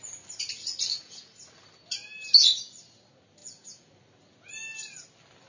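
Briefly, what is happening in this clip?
Lovebirds calling and chattering.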